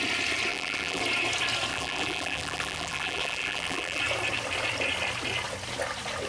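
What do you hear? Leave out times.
1970 Peerless two-piece toilet flushing.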